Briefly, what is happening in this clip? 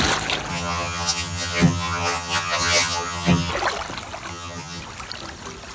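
Kayak paddling on calm water: paddle blades dipping, splashing and dripping.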